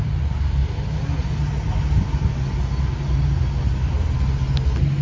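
A car engine running steadily at low revs, getting slightly louder toward the end.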